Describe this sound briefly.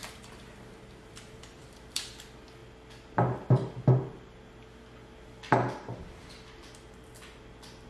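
Irregular sharp clicks, cracks and clatters of king crab legs and eating utensils against a plate during a meal, about nine knocks that come singly and in small clusters, some with a dull thud under them.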